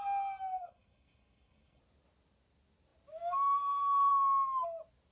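Ceramic Peruvian whistling vessel (huaco silbador) shaped as a dog, tilted so the water inside pushes air through its whistle. A steady whistled tone ends just before a second in. A second, longer tone starts about three seconds in, steps up in pitch and drops back down just before it stops.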